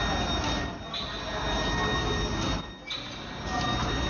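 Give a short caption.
Face-mask filter making machine running automatically, working in a steady cycle.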